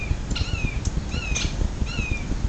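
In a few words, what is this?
animal call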